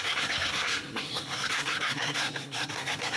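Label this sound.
sandpaper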